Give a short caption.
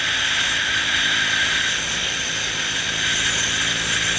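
Honda Astrea's small single-cylinder four-stroke engine running at cruising speed, its note shifting a few times as the road speed changes, under steady wind rushing past the microphone.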